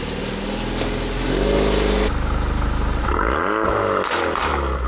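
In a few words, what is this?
car exhaust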